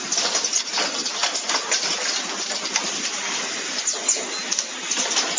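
Automatic wire stripping and terminal-crimping machine running: a dense mechanical clatter, many irregular sharp clicks and clacks a second from its moving tooling.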